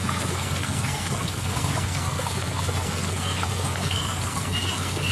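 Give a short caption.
River water trickling and flowing steadily.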